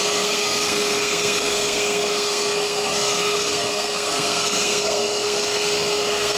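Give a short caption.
RIDGID 18-volt compact hand vacuum (R860902) running steadily with its floor nozzle, sucking dirt and debris out of low-pile commercial carpet: a steady motor whine over rushing air.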